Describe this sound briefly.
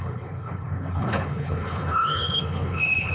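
Doosan crawler excavator's diesel engine running steadily under hydraulic load as the boom swings and the arm reaches out.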